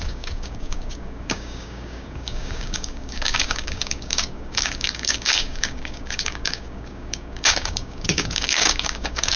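Foil trading-card pack wrapper crinkling and tearing as it is slit with a utility knife and peeled open, in a run of short crackles with a sharp click about seven and a half seconds in.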